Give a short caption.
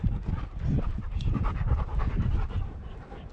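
A dog panting close to the microphone, quick breath after breath.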